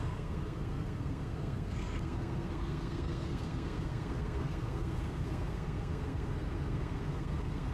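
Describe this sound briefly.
Hitachi 350H excavator's diesel engine running steadily under working load as the machine digs and swings sand, the sound mostly low and unbroken.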